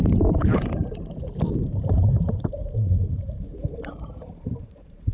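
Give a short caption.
Muffled underwater sound as heard through a camera's waterproof housing: irregular dull knocks and thumps with gurgling bubbles.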